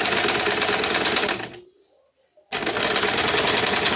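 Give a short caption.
Usha Janome electric sewing machine stitching a blouse neckline.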